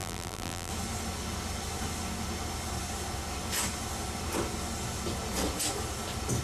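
Chizu Express HOT3500 diesel railcar running, with a steady low rumble heard from inside the car. Several sharp clicks come in the second half.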